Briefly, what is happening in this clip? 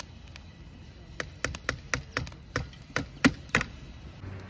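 A run of sharp knocks on a hard surface, like chopping.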